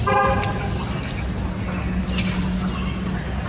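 A single short car-horn toot, about a quarter of a second long, near the start, over a steady low hum.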